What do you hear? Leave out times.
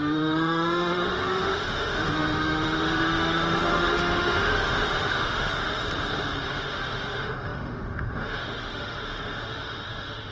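Inline-four sport motorcycle engine accelerating.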